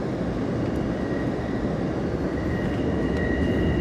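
Amtrak California Zephyr passenger car rolling along the rails, heard from inside the car: a steady rumble of wheels on track. A thin, high wheel squeal comes in about a second in and grows louder toward the end.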